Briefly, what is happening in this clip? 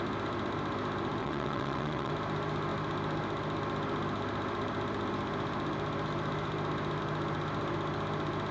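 Home-movie film projector running steadily: a constant mechanical whir with a steady low hum.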